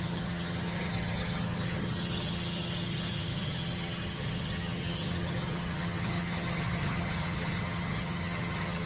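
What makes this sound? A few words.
boat engine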